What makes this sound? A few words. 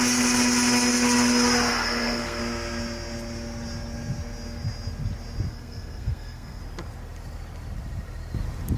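drone motor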